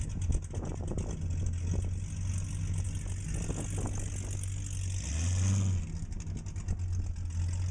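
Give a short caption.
Cadillac CTS-V's supercharged 6.2-litre V8 exhaust running with a deep, steady note as the car creeps along.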